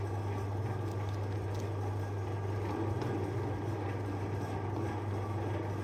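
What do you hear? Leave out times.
Electric meat grinder running steadily, its motor giving a constant low hum while the steel auger turns in the hopper throat.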